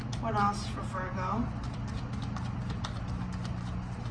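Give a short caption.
A deck of tarot cards being shuffled and handled, giving a run of quick light clicks and snaps over a steady low hum.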